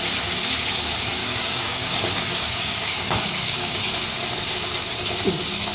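Fish sizzling as it fries in hot oil in a pan, a steady hiss, with one sharp knock about three seconds in.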